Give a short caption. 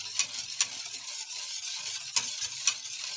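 Wire whisk stirring milk and sugar in a stainless steel pot: a steady swishing with light clicks of the wires against the pot.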